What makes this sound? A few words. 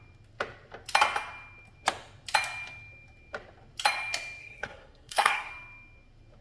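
ratchet wrench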